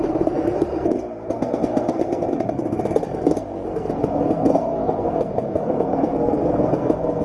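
Kawasaki KX250 two-stroke dirt bike engine pulling away and accelerating, heard from the rider's helmet. The engine revs up in several climbs with a drop at each gear change.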